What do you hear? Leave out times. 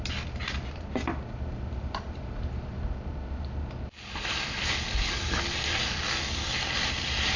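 Thinly sliced meat sizzling in a frying pan while it is stirred with chopsticks.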